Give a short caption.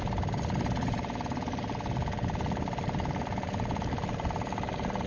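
Small dinghy outboard motor running steadily, with gusts of wind buffeting the microphone.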